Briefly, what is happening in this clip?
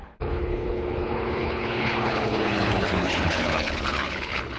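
Chance Vought F4U-5NL Corsair's Pratt & Whitney R-2800 radial engine and propeller making low display passes.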